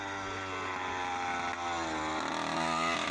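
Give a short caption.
A tuned two-stroke racing moped engine revving hard as the moped rides past.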